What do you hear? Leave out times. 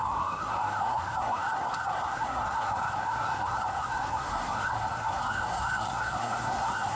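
Several emergency sirens sounding at once, from an ambulance and its motorcycle escort: quick, overlapping rising-and-falling yelps over a steady siren tone. A low rumble of traffic runs underneath.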